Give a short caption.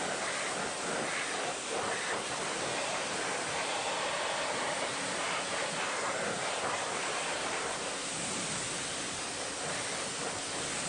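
Pressure washer jet rinsing a car wheel and tire: a steady hiss of high-pressure water spraying onto the rim, washing off the brake dust cleaner.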